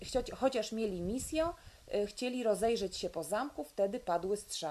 Каптаруны, Беларусь - Justyna Czechowska is reading on the panel discussion about translation
International open air forum Literature Intermarium
Jaciūnai, Lithuania